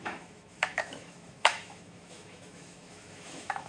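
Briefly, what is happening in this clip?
Scattered sharp plastic clicks and knocks from a Dymo handheld label maker being handled and turned over after its batteries are loaded.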